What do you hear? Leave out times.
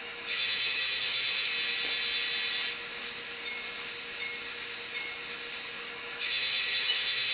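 Model diesel horn from an N-scale sound box car's Digitrax SDN144PS decoder with a GE AC4400 sound file, played through a tiny speaker.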